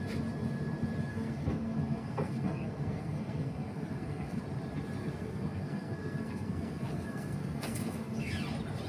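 Train running, heard from inside a moving coach: a steady rumble with a faint high whine, a few sharp clicks, and a short falling whine near the end.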